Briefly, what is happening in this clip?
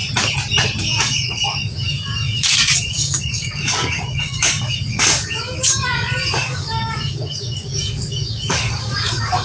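Birds chirping over a steady low hum, with a few sharp clicks.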